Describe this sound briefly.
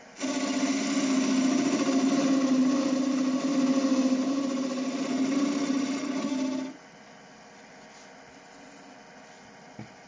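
Wood lathe motor running with a steady hum and a few faint clicks.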